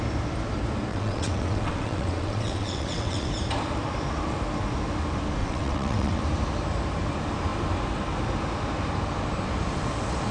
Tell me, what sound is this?
Soundscapes > Urban
Roma Rooftop EarlyMorning june2025 3
Early morning (6.30AM) on the rooftop of the Swiss Institute, Roma, june 2025. Many birds : seagulls, swifts and parrots. Movements of the crane in the nearby construction site. General rumble of the city, distant traffic. Sur le toit de l'Istituto Svizzero de Rome le matin (6h30), juin 2025. Une population d'oiseaux : mouettes, martinets, perruches. Les mouvements d'une grue, sur le site d'un chantier tout proche. Bruit de fond de la ville et trafic distant.
cityscape, parakeet, morning, field-recording, Italie, birds, swift, istituto-svizzero, italia, ambiance, construction, Roma, rooftop, seagull, crane, parrot, crows